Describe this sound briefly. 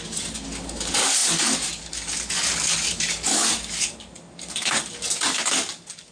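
Packing tape being peeled off a 3D printer's door and plastic film in several separate rasping pulls, with plastic wrap crinkling between them.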